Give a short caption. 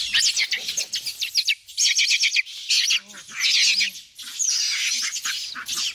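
Young macaque screaming in a rapid run of shrill, high-pitched cries while another monkey grapples with it: distress screams during a chase and scuffle.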